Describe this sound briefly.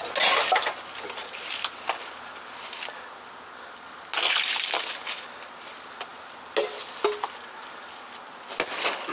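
Food thrown item by item into a plastic mop bucket: an irregular run of splats, thuds and clinks as eggs, vegetables and packaged food land and break in it.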